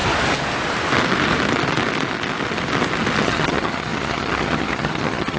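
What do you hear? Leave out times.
Heavy rain pouring onto a road and surrounding surfaces, a dense steady hiss.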